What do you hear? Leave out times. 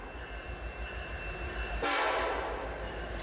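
Diesel freight locomotive horn sounding three long blasts as the coal train nears the grade crossing, the last one loudest as the lead locomotives pass. The locomotives' engines rumble louder between the blasts. A crossing bell rings steadily before the first blast.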